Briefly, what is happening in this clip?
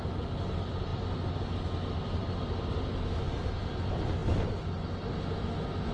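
City bus heard from inside the passenger cabin while under way: a steady engine and road rumble.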